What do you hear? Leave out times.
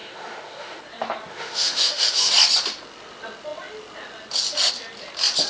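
Handling noise: several short bursts of rubbing or scraping.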